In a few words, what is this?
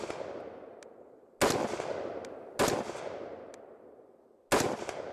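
rifle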